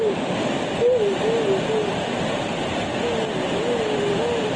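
Heavy tropical rain pouring steadily on trees and roofs, a dense even hiss. Over it, a faint voice-like call glides up and down in short groups of two or three, a few times.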